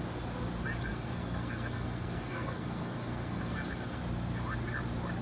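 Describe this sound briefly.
Steady low hum from a stopped NJ Transit train standing at the platform, with scattered short high chirps and faint voices over it.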